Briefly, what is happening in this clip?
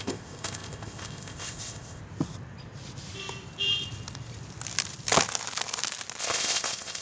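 A hand crushes dry charcoal-cement balls in a plastic tub, with dense gritty crunching and crackling as the powder and grains pour down.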